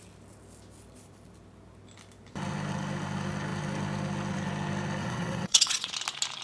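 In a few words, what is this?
plastic bag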